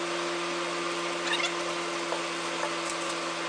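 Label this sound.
cordless drill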